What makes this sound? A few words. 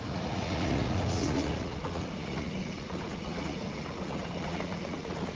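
train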